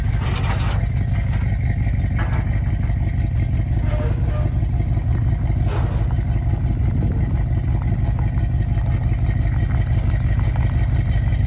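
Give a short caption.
1969 Dodge Dart's engine running steadily at a low idle as the car comes off the trailer.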